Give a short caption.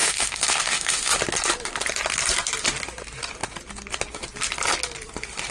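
Foil wrapper of a Certified Football trading-card pack crinkling and tearing as it is ripped open by hand.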